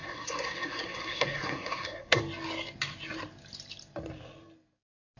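Ladle stirring thin coconut milk in a pot: the liquid sloshes and the ladle clicks and knocks against the pot, with one sharp knock about two seconds in. The stirring fades away near the end.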